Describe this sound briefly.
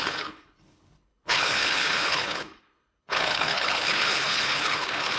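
A 3D-printed 8:1 gearbox driven by a 775 DC motor, running dry with no grease: an unbelievably loud gear whine and grinding that vibrates hard and does not run smoothly.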